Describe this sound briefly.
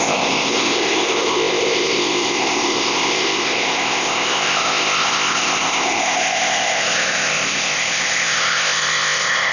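Modified pulling tractor's supercharged engine at full throttle under the load of the weight sled.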